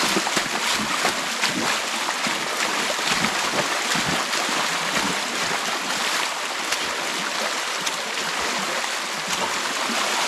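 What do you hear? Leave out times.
Creek water rushing and splashing through a gap torn in a beaver dam: a steady flow with many small spatters.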